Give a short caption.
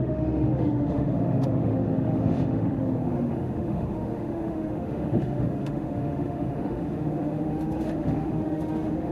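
Inside a KiHa 281 series diesel express train on the move: a steady engine drone with several tones that rise slowly in pitch as the train gathers speed.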